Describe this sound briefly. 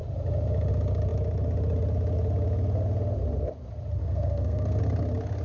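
Motorcycle engine running steadily under way on a paved road.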